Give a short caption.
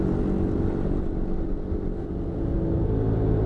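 Small two-stroke moped engine running steadily while riding, its pitch holding almost level, with wind and road rumble on the helmet-mounted microphone.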